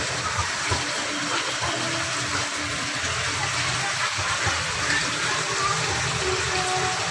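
Steady rush of running water, with faint, indistinct pitched sounds in the background.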